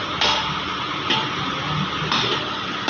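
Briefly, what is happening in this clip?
A metal slotted ladle clinks sharply against a wok several times while stirring, over palm sugar syrup bubbling steadily at the boil.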